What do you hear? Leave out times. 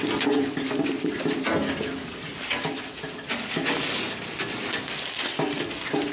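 Corten steel edge of a turning sculpture ploughing through soft, damp soil: a scraping, crumbling drag with irregular clicks of grit and clods.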